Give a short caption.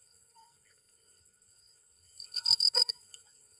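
Night-time insect chorus: crickets trilling steadily at a high pitch.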